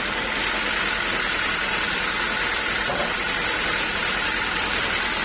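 Band sawmill machinery running steadily without cutting, with a single brief knock about two and a half seconds in.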